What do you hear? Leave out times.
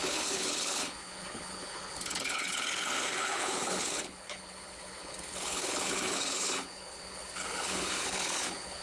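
Wood lathe motor running steadily with a low hum and a faint high whine.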